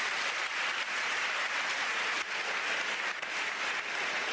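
Theatre audience applauding, a dense and steady clapping.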